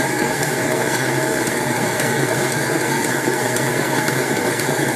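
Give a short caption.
OO gauge model steam locomotive, a Bachmann GWR 4575 Class Prairie tank, running steadily forward: the small electric motor and gears whir, with a faint clicking from its loosely fitted vacuum pump, which wobbles on its etched brass shaft.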